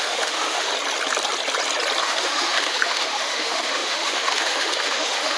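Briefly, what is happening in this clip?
Mountain stream water cascading over rocks in a small falls, splashing steadily and close by.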